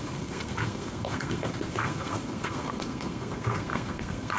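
Light, irregular clicks and taps of a telephone's plastic keypad housing and its loose push buttons being handled, with a louder click near the end.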